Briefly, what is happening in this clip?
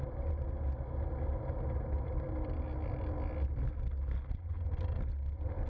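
Wind buffeting the microphone of a GoPro on a moving bicycle: a loud, steady low rumble, with road noise and small knocks from riding over the surface.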